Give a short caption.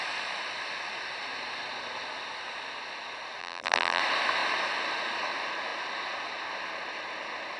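Street traffic: cars passing on a wet, slushy road, their tyres hissing.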